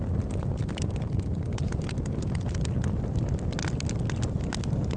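Fireplace fire crackling quietly: a low steady rumble of flames with frequent small ticks and pops, and two sharper pops about two seconds and five seconds in.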